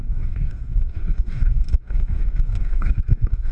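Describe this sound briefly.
Downhill mountain bike descending a dirt trail at speed: a steady low rumble of tyres and wind on the microphone, broken by frequent sharp knocks and rattles from the bike over bumps and stones.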